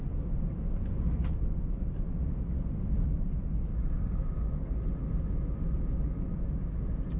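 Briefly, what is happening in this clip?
Steady low rumble inside the cab of a Scania 590S truck cruising on a snowy road: its 13-litre straight-six diesel and the tyres.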